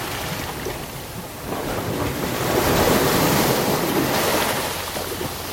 Jiayo, Ponso no Tao - Hiding in the rocks
Hiding in the rocks, In the beach, Sound of the waves
Zoom H2n MS +XY